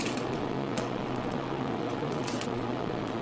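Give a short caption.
Light rustling and small clicks of hands working at a counter, over a steady electrical hum.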